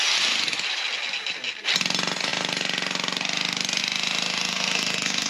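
Electric breaker (demolition hammer) hammering rapidly into old concrete, breaking out the footing of a concrete fence post. It falters briefly about one and a half seconds in, then runs on steadily.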